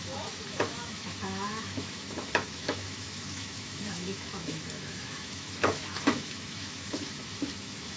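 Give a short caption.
Shrimp and green chilies sizzling in oil in a frying pan on a gas burner, with a wooden spatula knocking and scraping against the pan as they are stirred.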